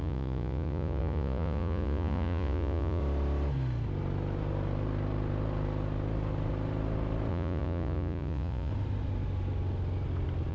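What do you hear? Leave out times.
1967 Triumph Bonneville T120's 650 cc parallel-twin engine under way on a gravel road.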